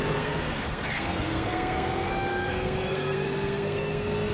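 Car engine accelerating hard at full throttle, heard from inside the cabin: its pitch climbs steadily, drops at a gear shift about a second in, then climbs again through the next gear.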